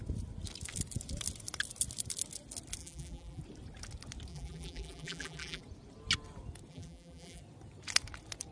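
Wet handling noises: a hand working through a fine mesh fishing net on muddy ground, with scattered rustles, squelches and small drips.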